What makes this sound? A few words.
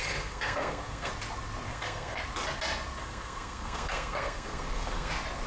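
clicks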